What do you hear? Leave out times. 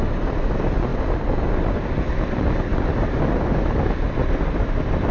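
Wind buffeting the microphone over the steady running of a KTM Duke 390's single-cylinder engine and tyres at an even highway cruise.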